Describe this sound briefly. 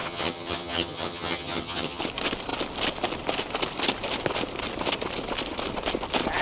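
Rapid hoofbeats of trotting harness horses on a snow-covered dirt track, heard from the sulky with wind rumbling on the microphone.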